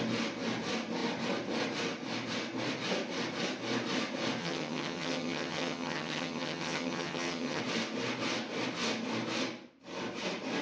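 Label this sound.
handsaw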